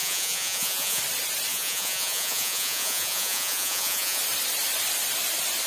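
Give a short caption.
Steady rush of a forest waterfall, water cascading over rocks as an even hiss.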